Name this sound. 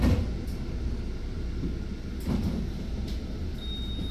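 vehicle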